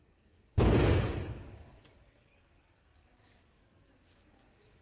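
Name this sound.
steel utensil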